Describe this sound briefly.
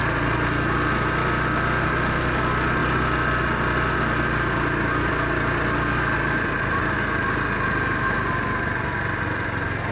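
Motorcycle engine running while riding along.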